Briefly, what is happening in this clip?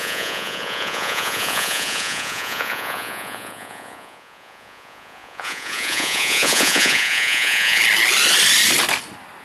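Toy remote-control car's small electric motor and gears whirring as it drives over dirt.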